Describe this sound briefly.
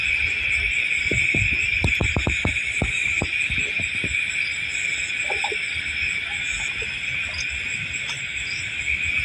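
Crickets chirring steadily.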